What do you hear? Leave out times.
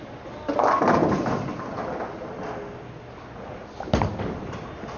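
Bowling alley noise.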